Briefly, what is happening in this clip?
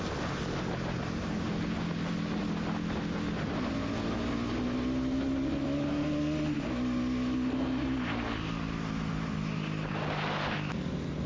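Bajaj Pulsar NS200's single-cylinder engine running at road speed among other motorcycles, with wind noise on the microphone.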